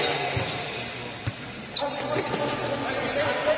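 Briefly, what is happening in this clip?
Futsal ball struck and bouncing on an indoor court, with several sharp kicks standing out, among players' indistinct shouts, all echoing in a large hall.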